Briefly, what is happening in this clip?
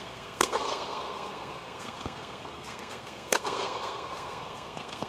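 Tennis racket striking the ball on groundstrokes.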